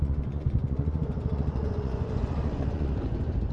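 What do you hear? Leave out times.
Yamaha Ray ZR scooter's engine running under way, with wind rumbling on the handlebar-mounted microphone.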